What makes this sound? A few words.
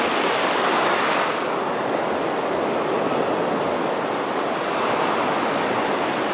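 ocean waves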